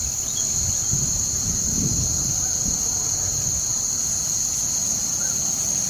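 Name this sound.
insects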